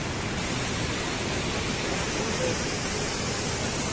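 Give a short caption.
Steady, even rush of the Kivach waterfall and the white-water rapids below it on the Suna River.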